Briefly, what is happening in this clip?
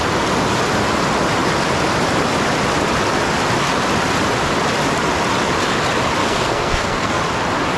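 Shallow river rapids rushing over rock ledges close to the microphone.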